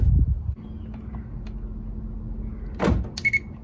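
A car door lock actuator clunking once as the circuit probe energizes it, about three seconds in, followed by a quick cluster of clicks and a brief high beep.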